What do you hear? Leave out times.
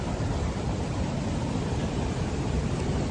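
Steady rushing of a large waterfall, an even noise weighted low with no breaks.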